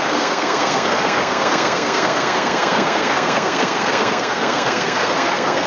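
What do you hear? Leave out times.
Swollen, very swift small river rushing and churning close by: a loud, steady rush of water.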